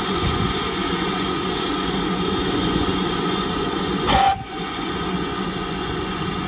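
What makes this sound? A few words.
steam locomotive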